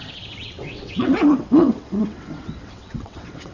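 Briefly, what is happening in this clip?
Cocker spaniel puppies play-growling while they wrestle, in several short bursts.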